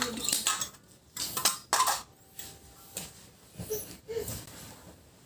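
Thin aluminium drink cans, cut open, clinking and knocking as they are handled and set down on a tile floor: a series of separate light metallic taps and clatters.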